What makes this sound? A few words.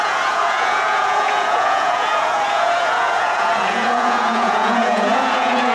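crowd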